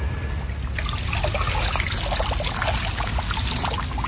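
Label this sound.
water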